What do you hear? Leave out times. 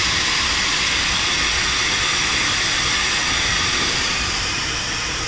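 An edge sealing machine for PP bubble guard sheet running with a steady hiss as a sheet feeds through its rollers.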